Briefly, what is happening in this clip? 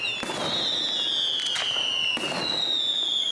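Aerial fireworks display.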